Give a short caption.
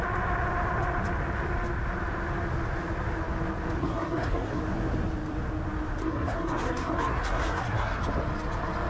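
E-bike riding along a concrete path: steady wind rush and rolling noise, with a faint hum that rises and falls slowly in pitch as the speed changes.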